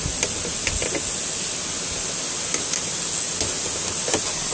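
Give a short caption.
Fingers tapping and clicking on the plastic overhead console of a Dodge Grand Caravan while feeling for the latch of the fold-down rear TV screen: a scatter of small clicks.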